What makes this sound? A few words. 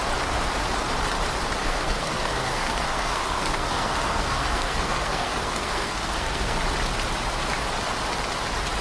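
rain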